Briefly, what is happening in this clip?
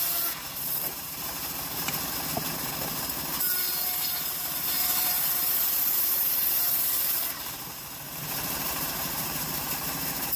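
Homemade band-saw mill running steadily while ripping teak planks lengthwise.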